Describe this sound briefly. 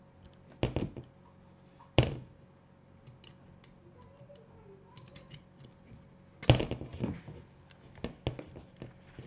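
A plastic embroidery hoop and pins being handled: irregular light clicks and knocks as pins are pulled out and dropped into a plastic pin holder and the felt is unhooped.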